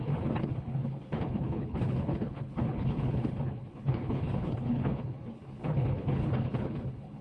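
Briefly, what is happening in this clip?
Komatsu PC500LC hydraulic excavator's diesel engine running under load as its bucket rips into a rock face, with crunching and clattering of breaking rock. The noise swells and eases with each pull of the bucket.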